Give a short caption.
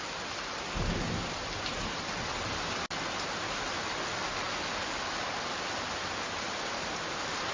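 Steady rain.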